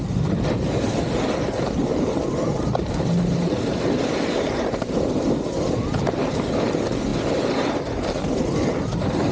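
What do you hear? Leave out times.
Snowboard sliding at speed over groomed piste snow: a steady rushing scrape mixed with wind on the microphone.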